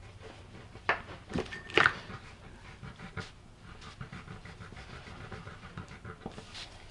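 Wax crayon scribbling on paper on a tabletop: faint, irregular scratchy strokes, the loudest about two seconds in.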